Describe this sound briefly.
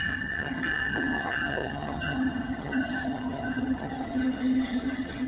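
Norfolk Southern freight train passing close by.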